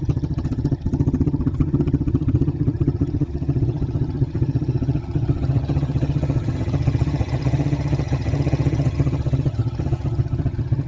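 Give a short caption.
Apollo DB36 250 dirt bike's 250cc single-cylinder four-stroke engine idling steadily with a fast, low putter.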